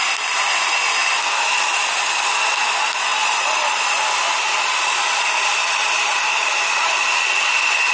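Steady hiss of steam from steam locomotive No. 461 standing at rest, with a couple of faint clicks.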